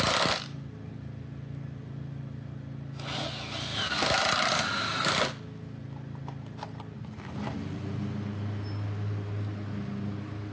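Cordless drill driving screws into pressure-treated wood in two bursts, the motor whining and bogging as each screw pulls in: one right at the start and one about three seconds in. A low steady hum follows from about seven seconds in.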